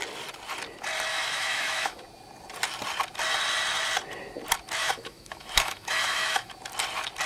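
Rotary dial in the handset of a 1967 Northern Telecom Contempra telephone being turned and let go four times. Each spin back runs as a steady whir lasting up to about a second, with sharp clicks of the finger wheel in between.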